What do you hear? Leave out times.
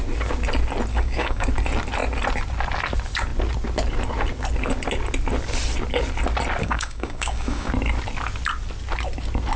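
Close-miked eating sounds: biting into and chewing a glazed sausage, a dense run of wet, crunchy clicks and mouth noises.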